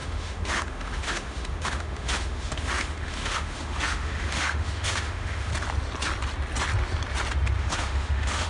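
Footsteps crunching through snow at a steady walking pace, about two steps a second, over a steady low rumble.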